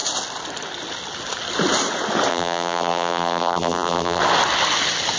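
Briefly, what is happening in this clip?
Small waves breaking at the edge of a pebble beach and washing up over the shingle.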